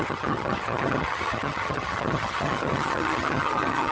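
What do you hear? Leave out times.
Moving passenger express train heard from its own coach: wheels running on the rails with a steady rumble and rapid clicking over the track.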